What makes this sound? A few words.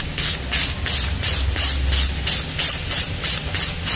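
nail file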